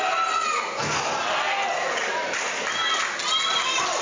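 A wrestler hitting the ring canvas with a heavy thud about a second in, amid crowd shouting and high-pitched yells.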